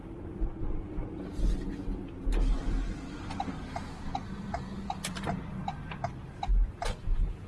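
A vehicle engine runs steadily while a stuck vehicle is pulled out with a tow rope. A few low thumps come through, and a run of quick clicks, about three a second, sounds in the middle.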